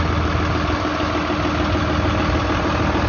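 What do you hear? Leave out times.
Cummins 5.9-litre inline-six diesel of a Freightliner MB-55 trolley idling steadily.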